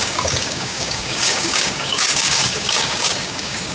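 Knife slicing through a bunch of leafy greens held in the hand over a pot: faint, crisp cuts, about six in quick succession starting about one and a half seconds in.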